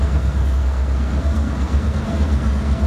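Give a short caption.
Freight train passing close by: the diesel locomotives' engines give a steady, loud low rumble, and the tank cars behind them roll by on the rails.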